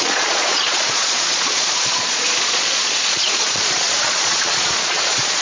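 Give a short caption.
Pool water sloshing and lapping as a polar bear swims and pushes a floating plastic tank, with a few small drips and splashes.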